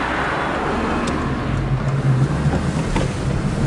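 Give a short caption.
Car engine and tyre noise heard from inside the cabin while driving.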